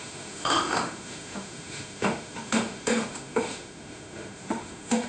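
Metal slotted spatula stirring chopped tomato and onion in a steel kadhai: irregular scrapes and about eight clinks of metal on the pan, over a faint sizzle of frying.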